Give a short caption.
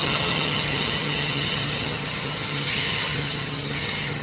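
Amtrak Superliner passenger cars rolling past on a tight curve, their wheels squealing in high steady tones against the rail over a rumble of wheels on track.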